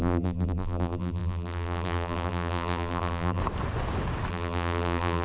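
Heavy wind buffeting the microphone of a camera held out of the window of a car moving along a dirt road.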